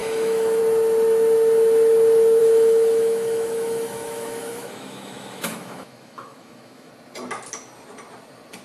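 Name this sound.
machine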